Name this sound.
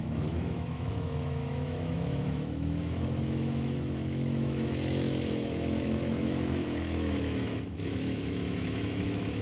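truck engine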